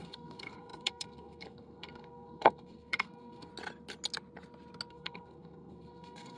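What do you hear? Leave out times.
Small household items being handled and set down on a stand top: scattered clicks, knocks and clinks.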